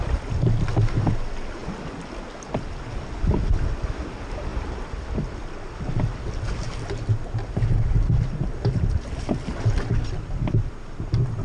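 Water sloshing and dripping around a rowed raft's oar blades and hull in calm water, with scattered small splashes and uneven low wind buffeting on the microphone.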